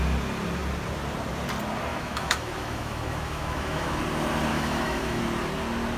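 Steady mechanical background rumble and hiss, with one sharp click a little under two and a half seconds in.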